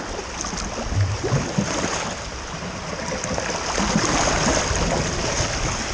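Rushing creek water around a solo open canoe, with paddle strokes splashing in the current; the loudest splash comes about three and a half seconds in.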